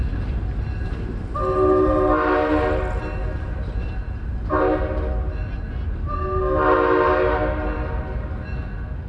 Duncan, B.C. - VIA Rail Train, Duncan station
VIA passenger train stops in Duncan on its way from Courtenay to Victoria. Binaural recording.
17 January 2010, ~22:00